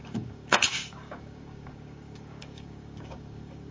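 Pneumatic nail gun firing, a sharp snap about half a second in with a fainter knock just before it, over a steady low hum.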